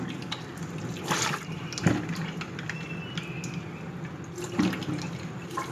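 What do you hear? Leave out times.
Kitchen tap running into a stainless steel sink while peeled tubers are rinsed by hand, with splashing and occasional knocks as pieces are handled.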